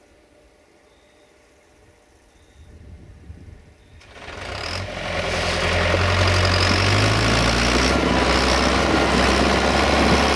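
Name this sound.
tractor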